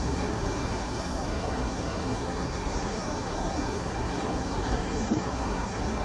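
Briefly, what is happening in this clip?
Steady low rumble of distant city traffic.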